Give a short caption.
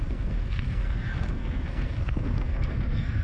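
Wind buffeting and rumbling on a handlebar-mounted GoPro Hero 8's microphone as a mountain bike descends a trail in the rain, with frequent sharp clicks and rattles from the bike over rough ground.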